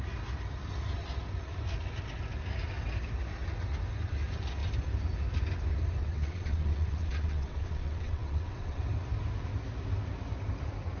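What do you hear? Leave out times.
A slow work train of yellow track machines rolls past, hauled by a class 218 diesel-hydraulic locomotive, with a steady low rumble of engines and wheels on the rails.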